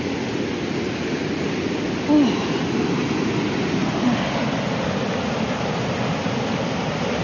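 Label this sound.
river rapids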